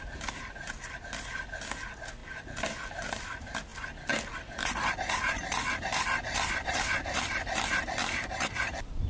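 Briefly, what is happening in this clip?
Large knife slicing an onion on a stone cutting slab.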